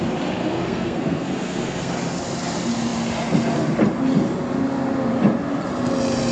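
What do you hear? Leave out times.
An engine running steadily.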